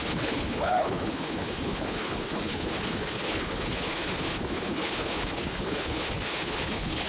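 Category 4 hurricane wind blowing hard and steadily, buffeting the microphone in a constant rushing noise. A brief rising-and-falling tone comes through about half a second in.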